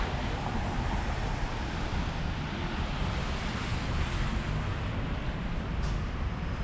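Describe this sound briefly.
City street traffic on a wet, slushy road: a steady wash of tyre hiss and engines.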